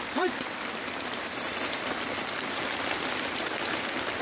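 Heavy rain falling steadily on a tarp shelter, with a short voice-like call about half a second in.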